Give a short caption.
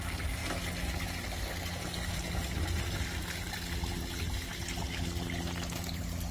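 Water trickling and splashing steadily into a garden koi pond, with a faint low steady hum underneath.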